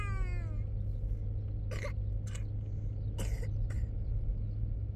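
Steady low rumble of a car driving, heard inside the cabin. A long cry that rises and falls in pitch fades out in the first second, and a few short sharp sounds come about two and three and a half seconds in.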